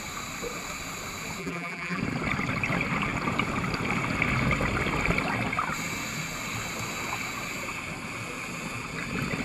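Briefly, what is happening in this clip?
Scuba diver's regulator breathing heard underwater through a camera housing.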